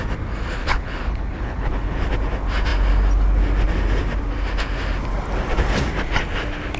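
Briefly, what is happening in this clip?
Road traffic noise with a steady low wind rumble on the microphone.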